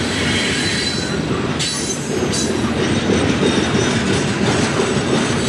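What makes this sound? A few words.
freight train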